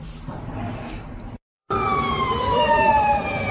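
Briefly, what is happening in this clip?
A hound howling along with a siren's wail: the pitch slides slowly down.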